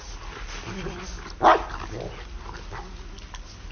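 Muffled whimpering cries from a person gagged with duct tape: two short, sharp ones about a second and a half apart, over a low steady hum.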